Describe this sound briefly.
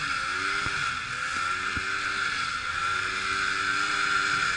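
Polaris XLT 600 snowmobile's two-stroke engine running hard through deep powder, its revs rising and dipping again and again as the throttle is worked, over a steady high whir.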